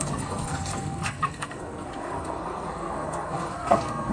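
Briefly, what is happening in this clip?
A flock of chickens clucking throughout, with scattered sharp clicks or knocks.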